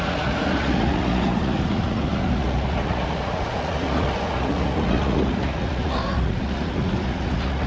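Case TV450 skid steer's diesel engine running steadily, a continuous low hum under a steady mechanical noise.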